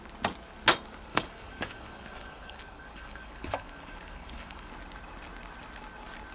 Rijeka, Croatia, Sub-zero SOund Walking - Over the bridge